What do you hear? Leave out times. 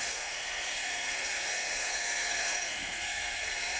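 Electric dog clippers fitted with a 5F blade running steadily while shearing a Bedlington terrier's body coat against the grain: a steady high-pitched whine with a hiss of cut hair.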